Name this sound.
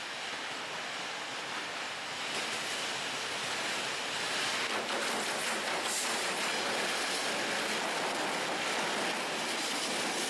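freight train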